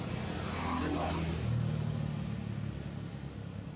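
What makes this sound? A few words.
vehicle engine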